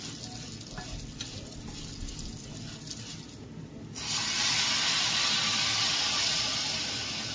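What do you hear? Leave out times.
Rice frying in a pan, stirred and scraped with a wooden spoon.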